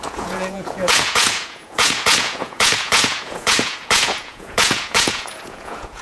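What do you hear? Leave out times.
Pistol-caliber carbine shots, too quiet for the shot timer to pick up.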